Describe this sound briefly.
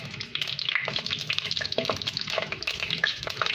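Whole spices (cinnamon, cloves, cardamom and bay leaves) sizzling and crackling in hot oil and ghee in a clay pot, stirred with a wooden spatula. The crackle is dense and irregular, with many small pops.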